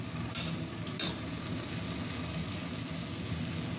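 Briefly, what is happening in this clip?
Marinated chicken fillet sizzling on baking paper in a wok over a low gas flame, a steady frying hiss.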